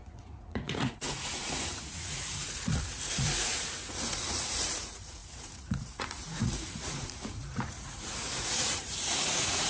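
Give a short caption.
Thin plastic shopping bags crinkling and rustling as groceries are unpacked onto a table.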